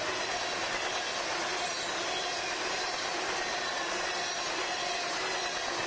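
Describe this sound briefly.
Aluminium coal gondolas of a BNSF freight train rolling past close by, a steady noise of steel wheels running on the rails.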